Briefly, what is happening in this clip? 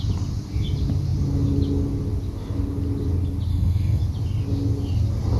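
Outdoor ambience.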